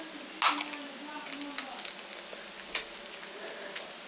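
Two sharp clicks about two seconds apart, the first one loud, among a few faint ticks.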